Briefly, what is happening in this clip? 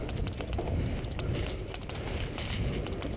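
Mountain bikes riding a rough dirt trail, heard through a camera riding along on one of them: tyres on dirt with a steady clatter of small rattles and knocks, over a low rumble of wind on the microphone.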